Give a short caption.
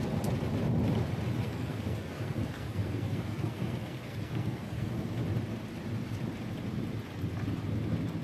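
Rolling thunder over steady rain.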